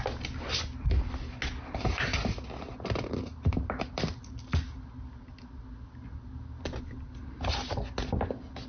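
Stickers being peeled from a paper sheet and pressed onto planner pages: quiet paper rustling and peeling with scattered soft taps and ticks.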